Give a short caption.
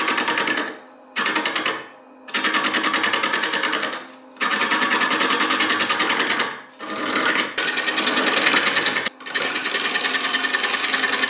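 Wood lathe turning a wooden pipe-bowl blank, a hand-held turning chisel cutting into the spinning wood in repeated passes while the bowl is rounded into a ball.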